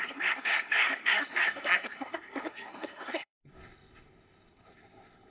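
A flock of hungry mallard ducks quacking, waiting to be fed: a fast run of repeated quacks, about three a second, that cuts off suddenly about three and a half seconds in, leaving only faint background noise.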